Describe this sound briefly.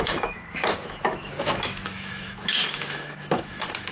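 Hands working wiring cables and hoses into place behind a motorcycle's dash.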